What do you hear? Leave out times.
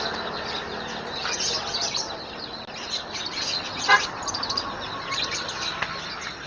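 Many caged songbirds chirping and twittering.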